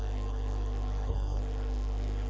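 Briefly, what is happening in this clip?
Steady electrical mains hum with its overtones, a fault of the recording chain.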